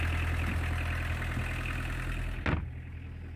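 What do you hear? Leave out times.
Small inboard marine diesel engine idling steadily with its engine hatch open.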